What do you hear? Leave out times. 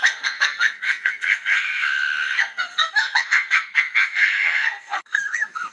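A small child giggling in quick, high-pitched bursts.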